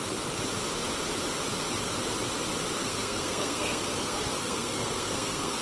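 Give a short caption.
River water flowing in a steady, unbroken rush.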